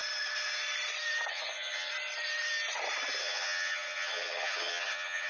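iRobot Roomba J7+ robot vacuum running, a steady high whirring hiss with a few brief crackles.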